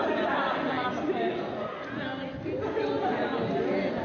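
Chatter of many voices talking over one another, a crowd of girls and women at tables in a large hall.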